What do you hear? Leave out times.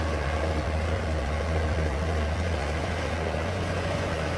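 Heavy diesel earthmoving machinery running.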